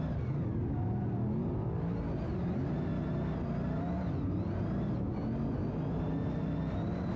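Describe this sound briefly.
Several BriSCA F1 stock cars' V8 engines racing together, their pitch rising and falling over and over as they accelerate and lift.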